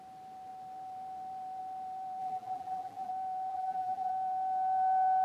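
A single steady pure tone with a fainter overtone an octave above, swelling louder over about five seconds and then holding, over the hiss of a microcassette tape.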